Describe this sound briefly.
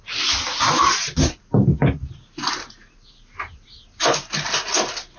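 Cardboard shipping box and packaging being handled while unpacking a bicycle.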